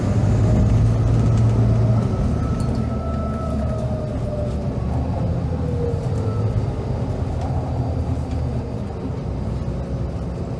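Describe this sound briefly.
Volvo B9TL bus's diesel engine heard from inside the lower deck, pulling hard.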